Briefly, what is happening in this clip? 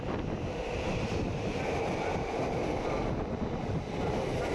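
Yokosuka Line E235 series electric train rolling slowly along the platform as it pulls in to stop, largely buried under heavy wind noise buffeting the microphone.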